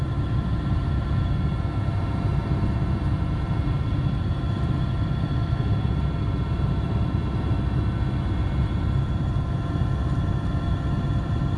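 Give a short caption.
Steady aircraft engine drone heard from inside the cabin in flight: a loud, unbroken deep rumble with several steady tones above it.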